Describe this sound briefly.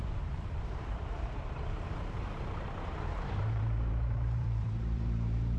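City street traffic heard from a moving bicycle, with rough wind rumble on the camera microphone.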